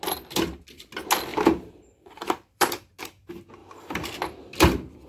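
Metal toolbox drawers being shut and opened, with hand tools clattering and clicking inside them: a string of irregular sharp clacks and a heavier thump about five seconds in.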